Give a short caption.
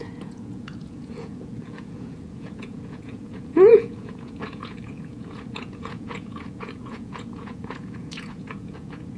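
Close-up chewing of a vegan kimchi sushi roll: soft, irregular wet mouth clicks and smacks. Three short hums break in.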